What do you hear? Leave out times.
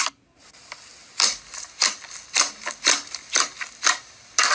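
Purple slime being pressed and squeezed by hand, giving a fast run of sharp clicks and pops.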